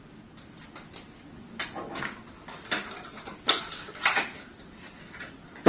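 Small plastic cosmetic bottles and their caps being handled: a series of clicks and light knocks starting about half a second in, about half a dozen sharper ones, the loudest a knock near the end.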